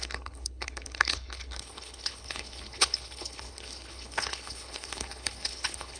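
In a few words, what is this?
rustling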